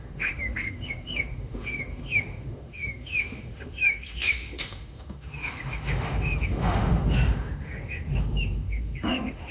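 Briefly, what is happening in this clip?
A flock of chickens clucking, with many short, high calls repeated throughout.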